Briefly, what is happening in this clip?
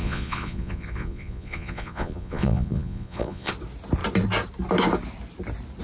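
A plastic headset and its braided cable being handled and set down on a table.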